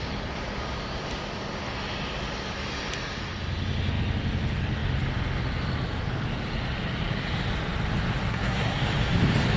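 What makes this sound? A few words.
freight train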